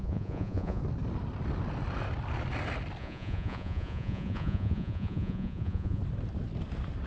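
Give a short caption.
Wind buffeting the microphone of a camera riding a moving dog sled, a steady low rumble, with the sled's wooden runners scraping and hissing unevenly over packed snow.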